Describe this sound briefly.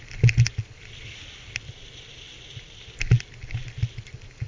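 Helmet-mounted camera carried down a powder slope: hiss of snow rushing under the rider in waves, over a low rumble, with irregular knocks and thumps on the helmet.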